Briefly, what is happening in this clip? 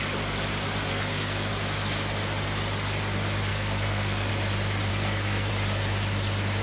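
Aquarium aeration and filtration: a steady rush and bubbling of water over a low, steady pump hum.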